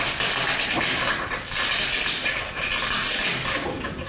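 Pressure flaking a small piece of glass on a wooden block: the tool tip grinds and scrapes along the edge, a continuous gritty scraping dotted with many small clicks as tiny flakes come off.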